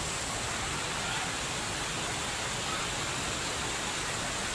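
Steady rush of falling and spraying water from water-park slides and fountains, even and unbroken.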